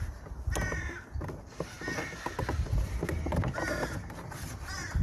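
Repeated bird calls, with a few sharp clicks about a third of the way in and again around the middle as the plastic clips holding the engine's air intake component are pried loose.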